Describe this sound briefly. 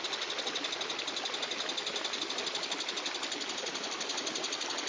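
A walang kecek katydid (bush cricket) singing: one steady, rapid, unbroken buzzing trill.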